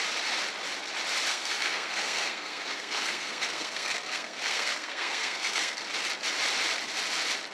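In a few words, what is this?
rain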